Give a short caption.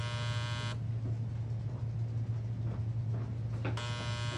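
Telephone ringing with a buzzing ring.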